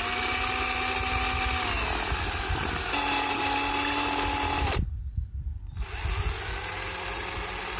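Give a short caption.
Electric drill with a mixing bit running in three bursts, its motor whine spinning up and winding down each time.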